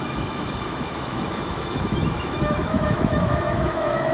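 Sydney Trains M set (Millennium train) double-deck electric train pulling into a station and slowing, with a steady rumble of wheels on track. A steady whine comes in about halfway through, and a few light clicks follow near the end.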